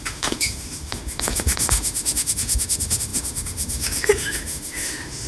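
Close rubbing and scratching of a dog's fur and body against the handheld phone and the couch as it wrestles. There are a few sharp clicks in the first two seconds, and a fast run of rasping scratches in the middle.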